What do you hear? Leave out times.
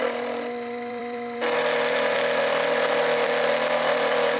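Sherline mini mill's spindle motor running steadily while an end mill cuts a steel block, the cutting noise coming and going as each pass engages the metal, quieter between passes.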